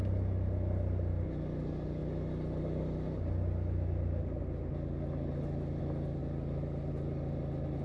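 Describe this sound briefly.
2023 Honda Transalp XL750's 755 cc parallel-twin engine and exhaust running under way, its pitch climbing gradually as the bike gathers speed.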